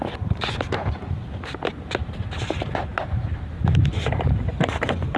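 Irregular sharp crackles and ticks of dry leaves and litter on bare ground being stepped on.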